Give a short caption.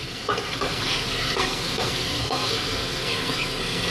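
Pork cubes sizzling as they fry in melted butter in a stainless steel pot. A metal spoon stirs them throughout, scraping and clicking against the pot's bottom and sides.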